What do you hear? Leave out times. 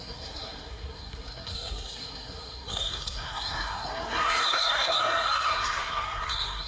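A basketball bouncing on a gym floor during a women's basketball game, with low thuds throughout.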